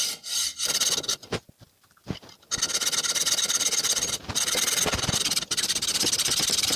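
Hacksaw blade cutting through a threaded metal pipe cap clamped in a vise, about three strokes a second. After a short pause, a dense, fast rasping chatter of the same sawing played back sped up.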